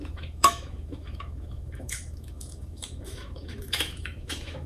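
Close-miked wet chewing and lip smacks of a person eating shrimp, with scattered small clicks. A sharp click comes about half a second in and another louder smack about three and a half seconds in, over a low steady hum.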